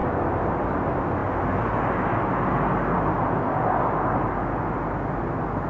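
Night-time outdoor ambience: a steady distant rushing noise that swells slightly in the middle and eases again near the end.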